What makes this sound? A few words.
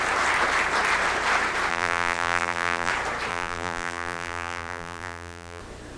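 applause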